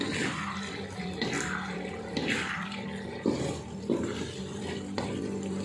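Wooden spatula stirring and scraping through a bubbling, sizzling sauce in an aluminium wok as the liquid cooks down, with several sharp knocks of the spatula against the pan.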